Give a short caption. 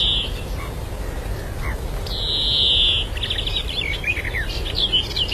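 Male European greenfinch singing to attract a female: buzzy wheezing notes alternate with fast trills and now and then a long falling note.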